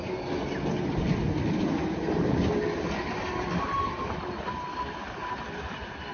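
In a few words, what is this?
tram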